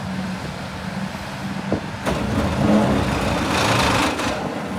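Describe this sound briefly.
Volvo EW160E wheeled excavator running, its diesel engine holding a steady hum as the boom, tilting grading bucket and upper structure are worked hydraulically.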